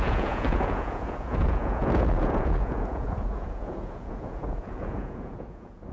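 A loud, deep rumble with crackle through it, like thunder or a big blast, that slowly fades away over the last few seconds.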